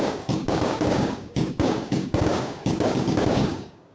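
Fireworks bursting in rapid succession, about two sharp bangs a second, each trailing off as it fades. The bangs stop for a short lull near the end, then one more bang comes just before the end.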